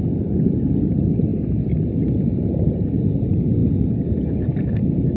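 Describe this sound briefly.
Muffled rushing and bubbling of water heard by a submerged camera, a steady low noise.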